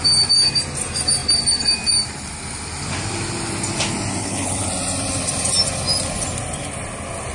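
Bulldozer working nearby: its diesel engine runs with a steady low rumble, and several short high-pitched squeals come in the first two seconds.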